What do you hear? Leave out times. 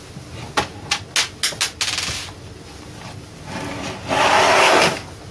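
Handling an LCD monitor on a desk.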